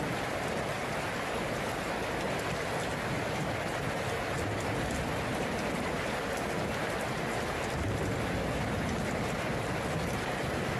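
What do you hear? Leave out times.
Steady rain.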